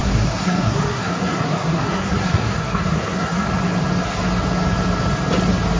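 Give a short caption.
Engine of a crane truck running steadily while its knuckle-boom crane works.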